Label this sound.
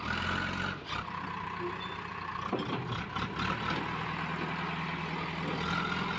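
backhoe loader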